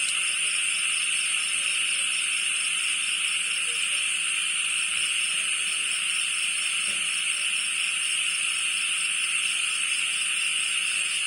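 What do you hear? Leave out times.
Dense chorus of night-calling insects, a steady shrill trilling with a finer pulsing buzz above it, unbroken throughout.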